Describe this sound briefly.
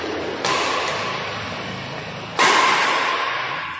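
Badminton racket strikes on a shuttlecock during a doubles rally.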